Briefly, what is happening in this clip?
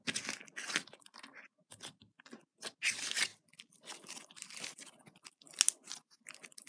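Butter slime with beads in it being squished, folded and pulled apart by hand, making irregular crunchy crackles.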